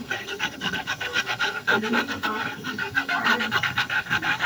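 Felt tip of a Sharpie permanent marker scratching across paper as it colours in, in quick short strokes several times a second.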